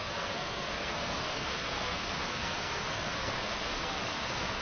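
Steady rush of water from a stream.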